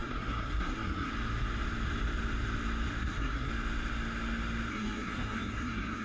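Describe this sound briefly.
Motorboat engine running steadily under way, with water rushing past the hull and wind on the microphone.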